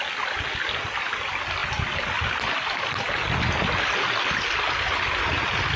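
A small mountain stream running in a steady rush, with wind rumbling on the microphone now and then and two sharp clicks about two and a half and three seconds in.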